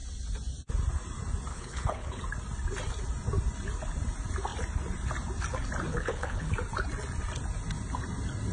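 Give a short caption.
Tap water pouring from a faucet into a washbasin full of bathwater.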